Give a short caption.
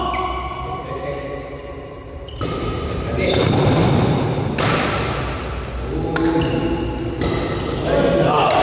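Badminton rally.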